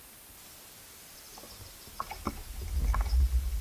Lithuania, Narkunai, dried wisp in wind
recorded with contact microphone
24 April 2012